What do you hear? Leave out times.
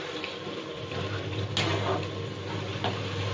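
A spatula stirring instant noodles in broth in a steel pan on the stove.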